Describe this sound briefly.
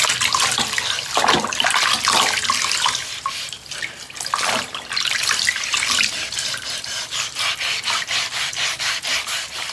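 Hand dishwashing in a stainless steel sink: scattered splashes and knocks.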